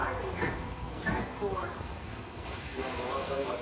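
Kintetsu electric train rolling slowly into the platform with a steady low rumble, while a station PA announcement voice carries over it.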